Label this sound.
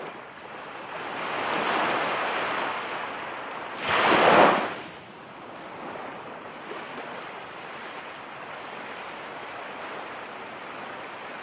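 ocean waves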